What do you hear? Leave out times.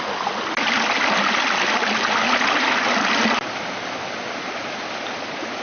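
Fast-flowing river rushing over shallow rapids, a steady roar of water.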